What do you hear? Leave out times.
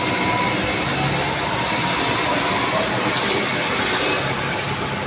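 Electric hair clipper running during a haircut.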